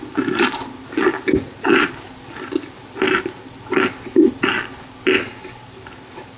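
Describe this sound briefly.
Close-up chewing of crunchy microwaved cornstarch chunks.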